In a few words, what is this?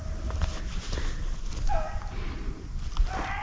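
dog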